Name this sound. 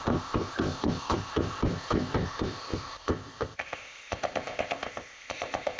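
hammer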